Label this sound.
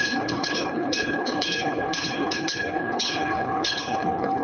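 bell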